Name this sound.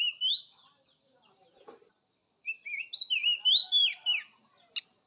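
magpie-robin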